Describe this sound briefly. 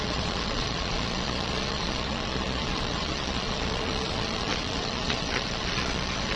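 Hitachi hydraulic excavator's diesel engine running steadily as its boom works in a tree, with a faint tone that comes and goes and a couple of brief knocks.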